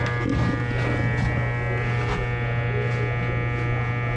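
Steady electrical buzz over a low hum, unchanging throughout, with a few soft knocks in the first second and a half.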